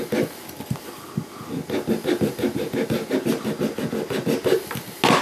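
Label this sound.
file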